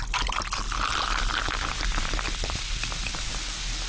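Cola poured from a plastic bottle into a glass mug over ice, the splash of the pour mixed with a dense crackling fizz as the carbonated drink foams up.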